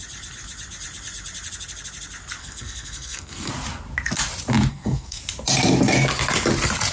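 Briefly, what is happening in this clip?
Paper and plastic binder sleeves rustling and clicking as a cash binder is handled.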